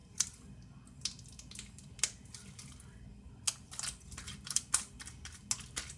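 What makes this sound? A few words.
slime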